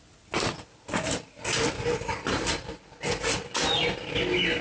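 Scattered clicks, steps and rustles as a person moves about and pulls on work gloves, with a quick run of high chirps in the last couple of seconds.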